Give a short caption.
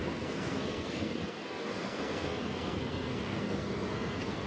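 Freight train wagons rolling past in a continuous rumble, with wheels clattering over rail joints.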